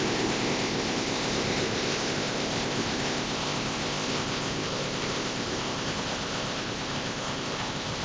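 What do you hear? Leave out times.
The Spokane River near flood stage pouring over a low spillway dam into churning whitewater: a loud, steady rush of falling water.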